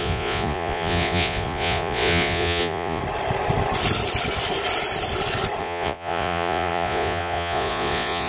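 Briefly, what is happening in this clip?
Homemade wood lathe running with a steady motor hum while a hand-held turning tool cuts the spinning wood blank.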